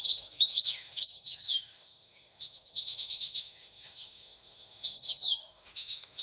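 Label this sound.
goldfinch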